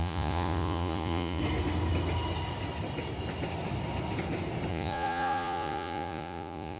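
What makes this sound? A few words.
train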